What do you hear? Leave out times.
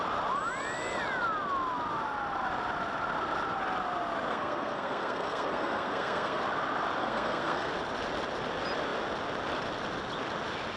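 Onboard sound of a Bixler 3 model plane in flight.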